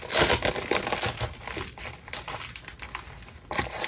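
Clear plastic six-pocket slim binder pages crinkling and rustling as they are handled, loudest just after the start, then softer scattered crackles with a brief lull before more rustling near the end.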